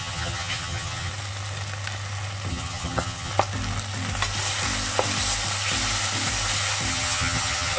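Ketchup, chopped garlic and paprika sizzling in hot olive oil in a pan. From about three seconds in, a wooden spatula stirs through the sauce, with a few light clicks of the spatula against the pan.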